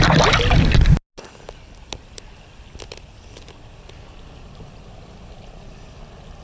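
Water splashing and sloshing against a jon boat's hull as a spotted bass is handled and let go at the surface. The splashing cuts off suddenly about a second in, leaving only faint background with a few light clicks.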